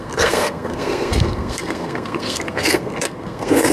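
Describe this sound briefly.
Lobster shell being cracked and pulled apart by hands in plastic gloves, giving irregular sharp cracks and crunches, some in quick clusters.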